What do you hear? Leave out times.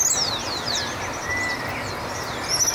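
Songbirds singing.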